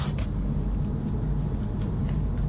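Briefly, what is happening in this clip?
Steady low rumble of a paint spray booth's ventilation fans.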